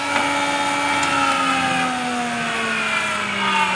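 Woodworking jointer's motor and cutterhead whining with no wood on the knives, the pitch slowly falling as it spins down; a single light click about half a second in.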